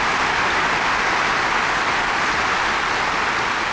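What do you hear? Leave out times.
Audience applauding.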